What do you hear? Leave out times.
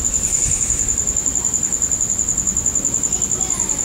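Cricket chirping steadily: an unbroken, high-pitched trill of rapid, even pulses.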